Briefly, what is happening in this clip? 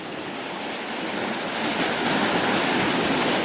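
Small sea waves washing in and breaking around shore rocks.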